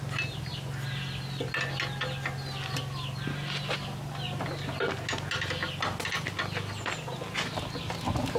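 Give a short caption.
Chickens clucking, with sharp metal clinks now and then as hand tools knock against a small single-cylinder diesel tractor engine being reassembled; the clinks are the loudest sounds.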